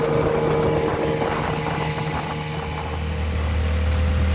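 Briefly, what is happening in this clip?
Outboard motor of a small boat running steadily under way, over a constant rushing noise.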